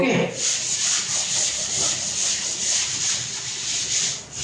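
Yellow duster rubbing chalk off a blackboard in quick back-and-forth strokes, with a brief break near the end.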